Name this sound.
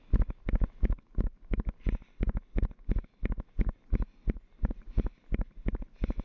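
footsteps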